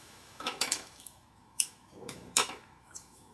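Scissors cutting the crochet thread and being handled: a few short, sharp clicks and snips, the loudest near the end.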